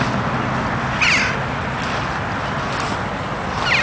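A bird calling outdoors: three short, downward-sliding high calls, the loudest about a second in, over a steady background hiss.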